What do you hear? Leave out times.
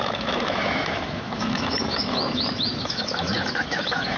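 A bird calling.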